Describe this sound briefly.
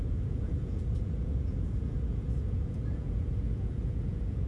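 Steady low rumble of an Airbus A319 in flight, engine and airflow noise heard from inside the passenger cabin.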